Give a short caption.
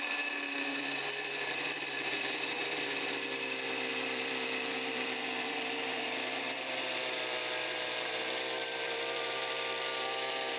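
Angle grinders with 4-inch diamond tile blades cutting ceramic tile, a steady high motor whine with several tones over a cutting hiss.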